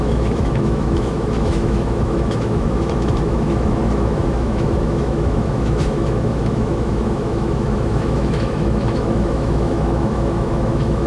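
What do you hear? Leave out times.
A steady background hum with a few constant pitched tones in it, and now and then faint paper rustles and clicks as a large vinyl-album booklet is held and its pages turned.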